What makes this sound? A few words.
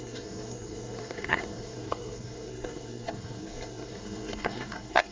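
clicks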